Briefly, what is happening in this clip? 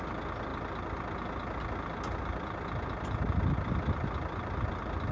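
Mercedes-Benz Actros tractor unit's diesel engine idling steadily while the trailer's air and electrical lines are coupled.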